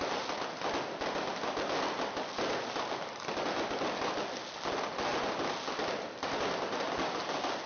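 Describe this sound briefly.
Celebratory fireworks going off: a loud, unbroken crackle of many small bangs in rapid succession.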